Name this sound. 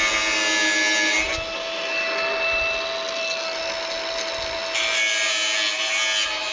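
power tool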